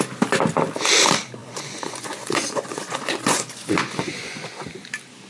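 Clear plastic shrink wrap on a trading-card box being slit with a utility knife and peeled off. It crinkles and crackles throughout, with a louder tearing sound about a second in.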